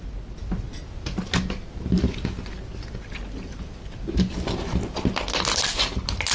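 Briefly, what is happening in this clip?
Glittery clear slime with small beads mixed in being stretched, squeezed and pressed by hand.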